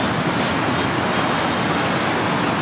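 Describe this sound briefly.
Steady road traffic noise: a continuous, even rush of many vehicles with no single one standing out.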